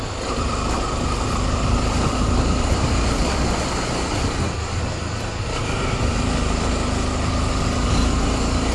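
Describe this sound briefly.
Motorcycle engine running while riding, with wind and road noise.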